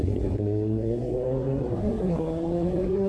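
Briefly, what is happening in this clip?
Honda CBR650R inline-four motorcycle engine accelerating, its pitch rising steadily.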